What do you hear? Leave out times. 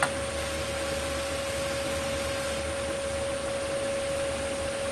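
A kitchen appliance motor runs with a steady whirring hum and one constant mid-pitched tone.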